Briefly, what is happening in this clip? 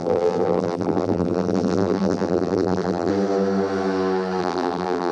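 Several 250 cc speedway motorcycles racing on a dirt oval, their engines running loud and hard, with the pitch falling and rising again as they slow into the turns and accelerate out.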